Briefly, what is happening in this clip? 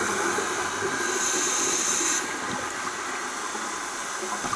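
A scuba diver's regulator breathing, heard underwater.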